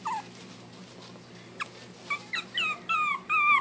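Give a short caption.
Month-old Maltese puppy whimpering: a few faint short squeaks.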